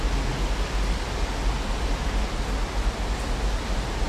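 A pair of Class 56 diesel locomotives, Ruston-Paxman V16 engines, pulling away, their low rumble fading under a loud, steady rushing hiss of rain.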